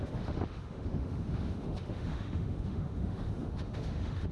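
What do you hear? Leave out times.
Wind rumbling on a bow-mounted camera microphone over the splash and swish of paddle blades on a surfski being paddled forward, stroke after stroke, with water running along the hull.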